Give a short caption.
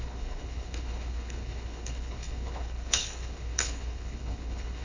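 Light, irregular metal clicks and taps, about eight of them.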